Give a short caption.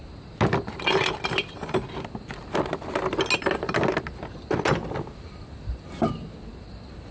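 Rusty scrap car parts clanking and clinking as they are rummaged through and shifted: small metal parts rattling in a plastic bucket and heavier pieces such as brake drums knocking together.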